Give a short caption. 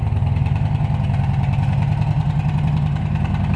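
Kawasaki Vulcan Nomad 1700 V-twin engine idling steadily.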